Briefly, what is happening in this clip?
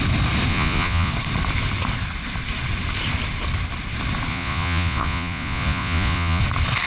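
Kiteboard skimming fast across choppy water: steady hissing spray with wind rumbling on the camera's microphone, and a few sharp slaps as the board hits chop.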